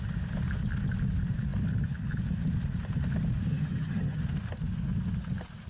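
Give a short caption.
Wind buffeting and rolling rumble on an action camera riding a Canyon Strive mountain bike down a dirt singletrack, with frequent rattles and knocks from the bike over the rough ground.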